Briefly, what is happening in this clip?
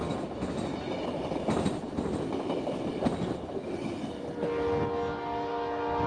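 Amtrak passenger train passing at speed.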